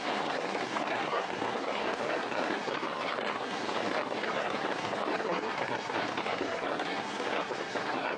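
Regional train running at speed through a tunnel, heard at an open window: a steady, loud rush of wind and wheel-on-rail noise.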